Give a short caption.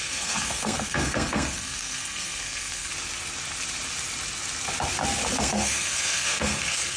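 Oil sizzling steadily as breaded pork cutlets and romanesco fry in two pans.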